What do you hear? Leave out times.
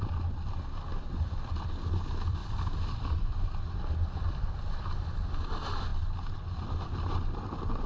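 Wind buffeting the microphone of a snowboarder's action camera while riding downhill, with the board's edge hissing and scraping over packed snow in irregular surges as it turns.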